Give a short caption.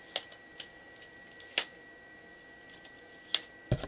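Scattered sharp clicks and taps of things being handled, about five in all, ending in a heavier knock with a dull thud. A faint steady high-pitched whine runs underneath.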